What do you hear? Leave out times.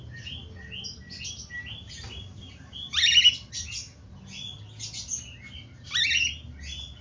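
Cockatiel singing.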